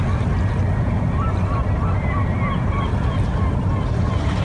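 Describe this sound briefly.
Steady low engine drone from a passing container ship and its assisting tug.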